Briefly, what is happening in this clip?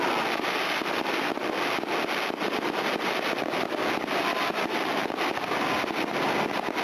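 Aerial fireworks display in a dense, unbroken barrage: shells launching and bursting in quick succession, the bangs and crackle overlapping with no pause.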